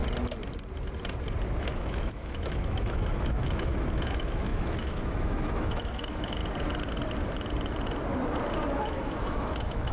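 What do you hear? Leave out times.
A bicycle chain lock rattling and jingling as the bike rides, in quick irregular clicks, over a steady low rumble of wind and tyres on a chest-mounted GoPro.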